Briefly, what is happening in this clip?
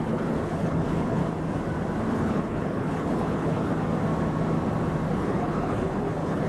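Vintage subway train standing at the platform with its onboard equipment running: a steady, loud hum.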